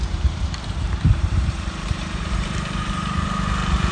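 Motorcycle engine running as it approaches along the road, growing a little louder towards the end and then cutting off suddenly.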